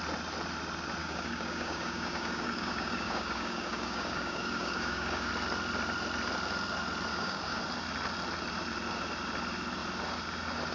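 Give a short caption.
An engine running steadily, with a steady high whine above a low hum.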